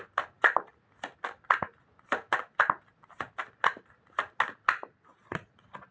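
Tarot deck being shuffled by hand: a run of quick, crisp card slaps and flicks, about three or four a second.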